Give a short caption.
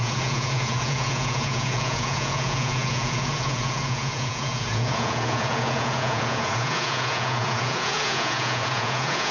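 Chevrolet 350 small-block V8 running, revved up and down a couple of times and settling back to a quieter idle.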